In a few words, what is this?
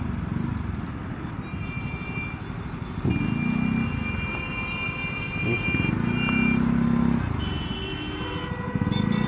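humming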